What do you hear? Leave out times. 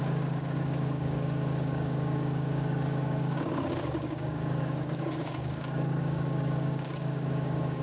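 Stump grinder's gasoline engine running steadily at speed.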